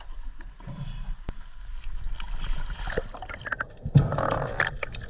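A freediver splashes into the sea off the side of a boat. Then comes muffled underwater rushing and bubbling as the camera goes under, with scattered small crackles.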